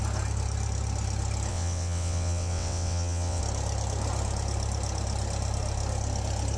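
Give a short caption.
Light single-engine airplane's piston engine and propeller running steadily at low power while taxiing, heard from inside the cabin as an unbroken low drone.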